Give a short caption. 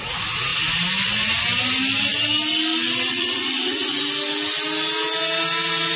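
Electric RC model helicopter fitted with an aluminium tail boom, spinning up on the ground.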